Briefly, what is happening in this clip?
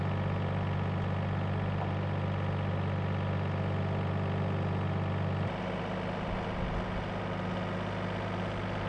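Yanmar mini excavator's diesel engine running steadily while it hoists a ute cab on its boom.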